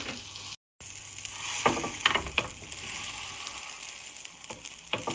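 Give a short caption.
Potato cutlets sizzling on a hot tawa griddle, a steady frying hiss. A metal slotted spatula clicks and scrapes against the griddle in two bursts as the cutlets are turned.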